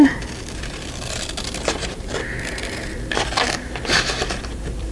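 Scissors cutting slowly through an old yearbook page: a handful of faint, scattered snips and paper rustles.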